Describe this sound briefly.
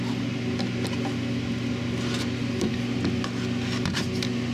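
A steady mechanical hum at a fixed pitch.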